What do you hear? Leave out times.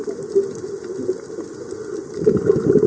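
Scuba regulator exhaust bubbles heard underwater.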